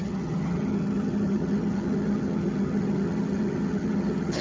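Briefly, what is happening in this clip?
Petrol engine of a branch shredder (wood chipper) running with a steady, even hum.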